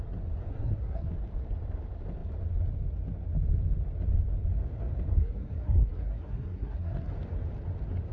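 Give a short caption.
Hailstorm: heavy rain and hail coming down on a flooded street, with wind buffeting the phone's microphone in a steady low rumble.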